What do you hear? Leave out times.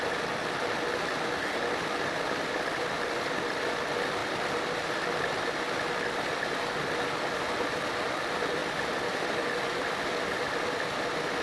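Metal lathe running steadily while a boring tool cuts the inside of a large steel drill-pipe section, with a constant machine hum and whine over the hiss of the cut as steel chips curl off.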